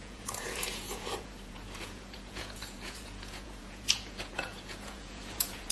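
Eating sounds from a mouthful of rice noodles, then a metal spoon and fork clinking against a ceramic soup bowl in several sharp clicks over the last couple of seconds. A steady low electrical hum sits underneath.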